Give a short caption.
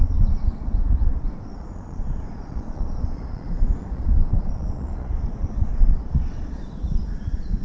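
Outdoor ambience: an unsteady low rumble that rises and falls, with faint bird chirps high above it.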